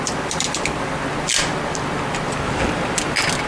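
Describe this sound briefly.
Hand crimping tool clicking as it closes on a small wire terminal and is handled. The clicks are light and scattered.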